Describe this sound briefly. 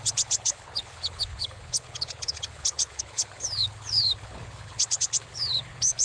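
Male Van Hasselt's sunbird (kolibri ninja) singing: dense runs of high, thin chirps and quick sweeping notes, some in fast rattling strings, broken by short pauses, over a steady background hiss.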